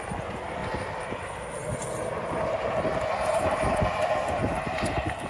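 A Dodge Ram 3500 pickup towing a loaded semi truck up a snowy ramp: the engines run under load and the tyres churn on snow, with a steady whine that grows louder about two and a half seconds in.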